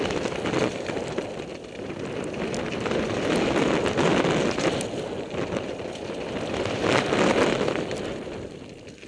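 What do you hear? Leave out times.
Wind rushing over a helmet camera's microphone, with tyre noise and light rattling from a mountain bike descending a wet gravel trail at speed.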